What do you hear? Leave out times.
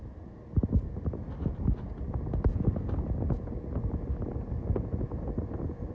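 A car driving, heard from inside.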